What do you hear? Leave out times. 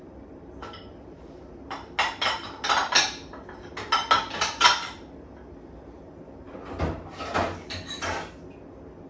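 Dishes and mugs clinking and clattering against each other and the wire rack as they are loaded into a dishwasher's lower basket.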